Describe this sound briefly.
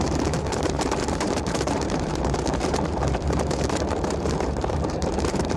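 Wind buffeting the microphone over the rumble and rattle of a mountain bike running fast down a stony dirt trail, with many small knocks from stones and the bike's parts.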